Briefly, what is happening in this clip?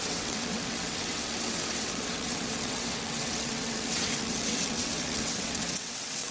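Pressure washer running: the steady hum of its pump motor under the hiss and splash of the water jet striking wet concrete.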